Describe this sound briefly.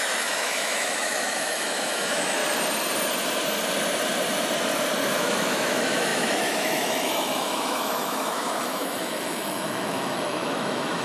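Twin Jet Central Super Eagle model jet turbines running on a large RC F-4 Phantom as it taxis: a high, steady whine over a jet rush.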